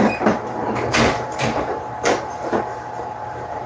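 About half a dozen short knocks and clicks, the loudest a little over a second in, then quiet.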